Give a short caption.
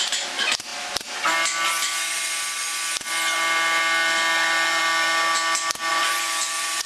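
Wooden strips knocking and rubbing against each other and the concrete floor as they are handled.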